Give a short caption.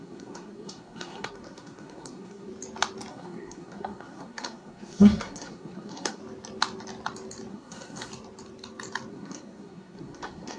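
Small scattered clicks and ticks of a small screwdriver turning screws into the plastic base of an A4Tech mouse while the casing is handled, with a few louder clicks among them. A faint steady hum runs underneath.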